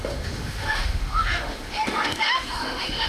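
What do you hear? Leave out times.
High-pitched girls' voices shouting and calling out on a soccer field, too distant to make out words, over a steady low rumble.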